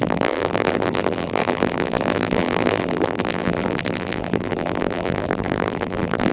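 Many fireworks going off at once, a dense continuous crackle of distant bangs. A few sharper, louder reports stand out, the loudest about two seconds in, then just after, and again near the end.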